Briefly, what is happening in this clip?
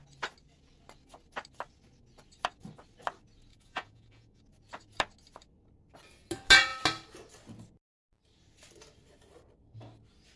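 Kitchen knife chopping bitter gourd into strips on a wooden chopping board.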